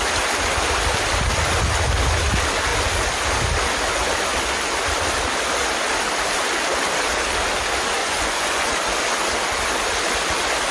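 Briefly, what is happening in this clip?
Small mountain creek running, a steady rush of water.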